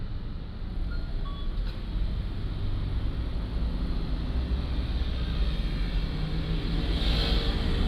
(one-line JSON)
{"title": "Zhongzheng S. Rd., Rueisuei Township - In the side of the road", "date": "2014-10-09 14:49:00", "description": "Traffic Sound, In the side of the road", "latitude": "23.50", "longitude": "121.38", "altitude": "103", "timezone": "Asia/Taipei"}